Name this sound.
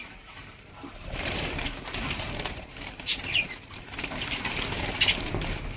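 budgerigar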